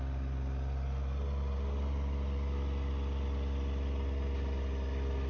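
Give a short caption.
New Holland LS465 skid steer engine running steadily at working speed while the loader lifts a round bale on pallet forks. Its pitch dips briefly several times as the loader takes load.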